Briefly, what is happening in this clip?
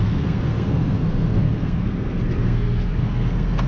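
Snowplough vehicle's engine running steadily, a low drone.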